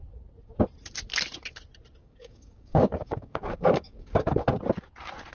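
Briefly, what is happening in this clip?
Small glass spice jars with bamboo lids being handled on a wooden countertop: irregular knocks and clinks of glass set down and lids fitted, with scraping and rustling between them.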